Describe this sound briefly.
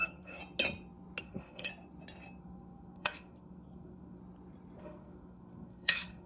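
Metal serving spoons clinking against a ceramic plate, a glass bowl and a glass jar as food is dished out.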